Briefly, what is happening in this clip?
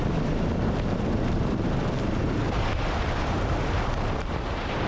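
Helicopter rotor and engine noise heard through heavy wind buffeting on a microphone mounted outside the fuselage, steady and loud as it flies low along the runway to land.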